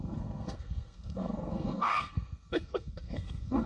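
Yorkshire terriers on a mouse hunt: one short bark about two seconds in, then two quick yips, over a low steady noise.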